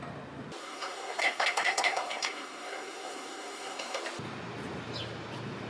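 A brief run of faint metallic clicks and ticks, about one to two seconds in, from a small hand screwdriver driving a screw into a gas grill burner's crossover tube tab, the screw biting into a hole kinked so it would grip.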